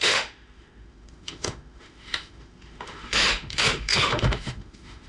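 Packing tape being pulled off a handheld tape gun and laid onto a cardboard box: a short rip just after the start, a few small clicks, then a cluster of loud tape rips about three seconds in.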